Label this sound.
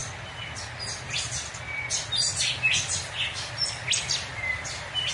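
seed head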